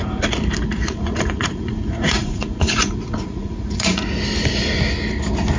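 A trading card being worked out of a clear plastic holder: faint plastic rubbing and ticking, with two sharp clicks about two seconds and four seconds in.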